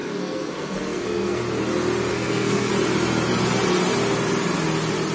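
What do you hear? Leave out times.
A motor vehicle passing by.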